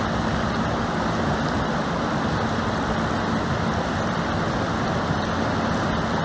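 Steady rushing of river water, an even hiss with no change in level.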